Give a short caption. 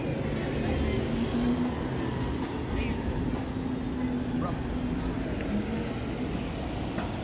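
City street traffic with the steady drone of idling and passing vehicle engines, including double-decker buses.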